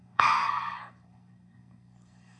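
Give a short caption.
Close-up chewing of cocktail shrimp: small scattered mouth clicks over a steady low hum.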